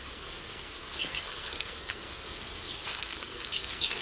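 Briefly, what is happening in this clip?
Birds chirping over a steady outdoor hiss.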